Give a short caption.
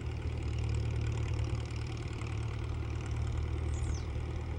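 Ford farm tractor's diesel engine running steadily at low speed as the tractor drives slowly.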